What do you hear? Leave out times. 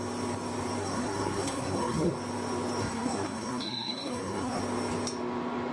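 A kitchen appliance's electric motor running with a steady hum.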